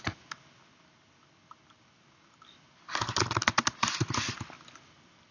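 Computer keyboard typing: a few keystrokes right at the start, then a quick run of keystrokes about three seconds in, lasting about a second and a half.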